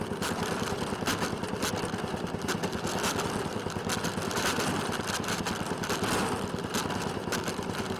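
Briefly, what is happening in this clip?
Engine of a small rail excursion vehicle running steadily as it travels along the track, with many short sharp clicks over the running noise.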